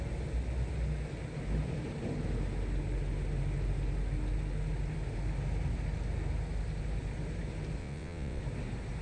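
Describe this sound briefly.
Engine of a moving vehicle running steadily with a low rumble, the rumble strengthening and easing now and then.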